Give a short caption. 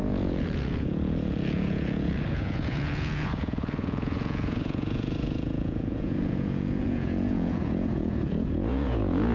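Motocross bike engine being ridden hard, revving up and dropping back over and over as the rider accelerates, shifts and brakes around the track. The engine is heard from on board, with wind noise over it.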